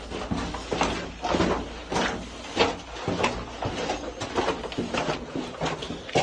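Footsteps of a hiker walking on a gravelly rock path inside a rock tunnel, about two steps a second.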